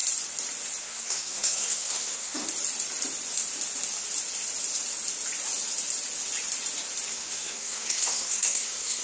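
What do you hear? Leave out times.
Green peas deep-frying in hot oil: a steady, high sizzle with small crackles throughout.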